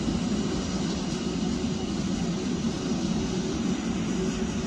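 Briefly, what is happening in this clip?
Jet engines of a wide-body twin-jet airliner at takeoff power: a steady, loud, low roar that does not rise or fall.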